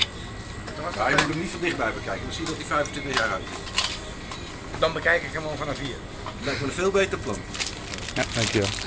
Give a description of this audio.
koelsysteem, broodje kaas kopen, cooling system in the shop of the tankstation bying a roll with cheese